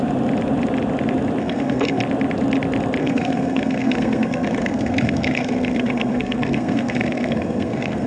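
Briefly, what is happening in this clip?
Car cabin noise while driving: a steady drone of engine and tyres, overlaid by a dense patter of small rattles from the camera over a rough road.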